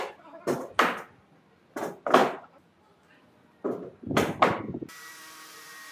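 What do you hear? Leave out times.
Wooden boards knocking and clattering as they are handled.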